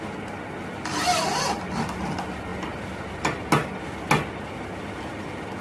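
Castor wheels being fixed to a particle-board bed base with a handheld electric drill: a brief rasping whirr about a second in, then three sharp clicks near the middle, over a steady low hum.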